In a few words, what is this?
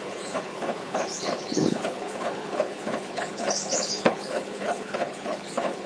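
scissor jack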